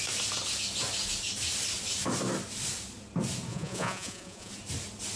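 Hard plastic speaker cabinets being handled: a few sharp knocks, the first about two seconds in and two more near the middle, with light rustling and shuffling between them.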